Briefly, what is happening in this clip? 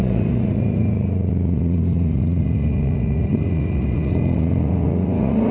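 Subaru Forester XT's turbocharged flat-four engine, heard from inside the cabin while driving.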